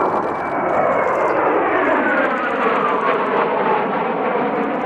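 Several Kawasaki T-4 jet trainers, each with two turbofan engines, flying past overhead in formation. Their loud, steady jet rush carries a whine that falls in pitch from about two seconds in as they go by.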